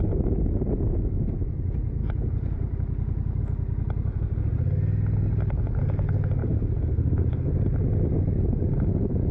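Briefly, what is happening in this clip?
Motorcycle engine running as the bike rides along at about 45 km/h, with wind noise on the microphone.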